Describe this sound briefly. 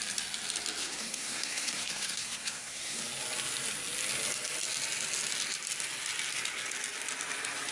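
N scale Bachmann DDA40X locomotive chassis running under its own motor on 3D-printed replacement axle gears: a steady whir and hiss thick with fine clicking and rattle from the gears and wheels on the rails.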